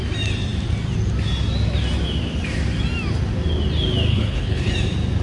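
Birds chirping: short, high, falling and arching calls, one every second or so, over a steady low rumble of outdoor background noise.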